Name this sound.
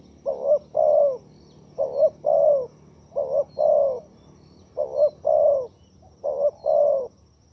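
dove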